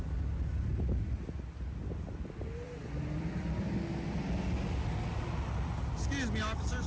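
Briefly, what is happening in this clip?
Road traffic noise: a steady low rumble of passing cars, with faint, indistinct voices now and then.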